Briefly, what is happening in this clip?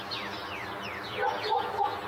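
Birds calling: a steady chatter of many short, high, falling chirps.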